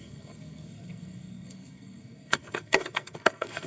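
A faint steady low hum, then from about two and a half seconds in a quick, irregular run of sharp clicks and knocks.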